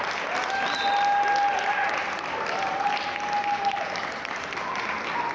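Audience applauding, with two long held whoops over the clapping, one about half a second in and one near the middle.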